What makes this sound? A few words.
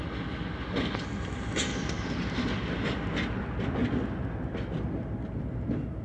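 freight train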